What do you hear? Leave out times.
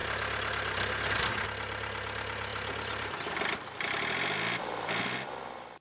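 A motor running with a steady low hum.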